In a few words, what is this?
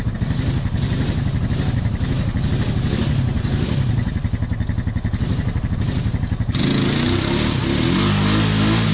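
ATV engine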